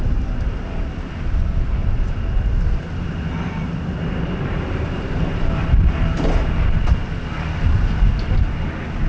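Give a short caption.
Low aircraft engine rumble rising and falling in level, mixed with wind buffeting the microphone.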